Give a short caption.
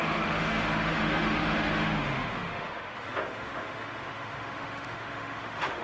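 Kubota compact tractor's diesel engine running steadily at working speed.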